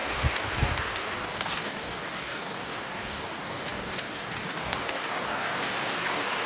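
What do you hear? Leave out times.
A stream running steadily, a constant rushing of water that swells and eases slightly.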